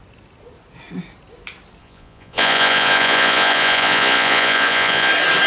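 A handheld hair dryer switches on suddenly about two seconds in, after a few faint knocks, and then runs steadily with a loud rush of air and a steady whine.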